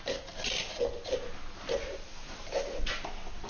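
Small hand pumpkin-carving saws rasping through pumpkin rind, with tools and spoons clinking on the stone countertop, in a string of short strokes.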